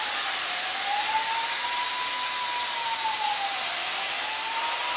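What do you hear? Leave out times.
Unimig Razor Cut 45 plasma cutter at about 26 amps cutting 16-gauge mild steel on a CNC table: a loud, steady hiss of the arc and air.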